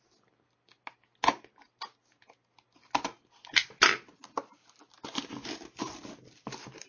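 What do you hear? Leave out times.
Trading-card box packaging being torn open and handled: crinkling plastic wrap and tearing with many short clicks and scrapes.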